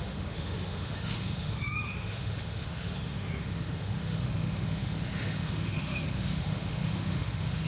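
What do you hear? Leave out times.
Tropical forest ambience.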